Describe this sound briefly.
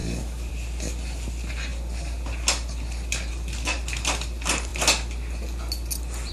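Dog chewing and mouthing a plush toy while rolling about, with snuffling and a run of short sharp clicks and snaps.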